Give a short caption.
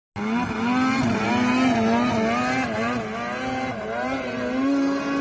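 Snowmobile engine running at high revs, its pitch wavering up and down with the throttle.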